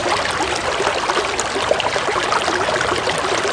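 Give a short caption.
A shallow rocky stream rushing and splashing over and between stones close by, a steady, even water noise.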